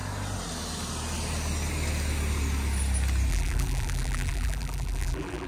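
Low engine rumble of a passing motor vehicle, building louder for a few seconds and then cutting off suddenly near the end.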